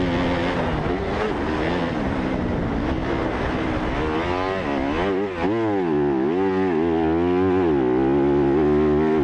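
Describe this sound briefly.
Yamaha YZ250F's 250 cc four-stroke single-cylinder engine, heard onboard while riding a motocross track. The pitch climbs and drops over and over as the throttle is opened and closed through the gears.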